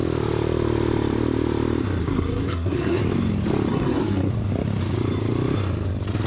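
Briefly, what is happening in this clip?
Four-stroke pit bike engine running steadily as the bike is ridden along a rough dirt track, heard close up from the rider's own machine.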